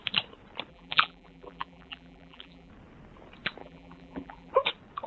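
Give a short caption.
Noisy eating: a spoon scraping and knocking against a metal frying pan.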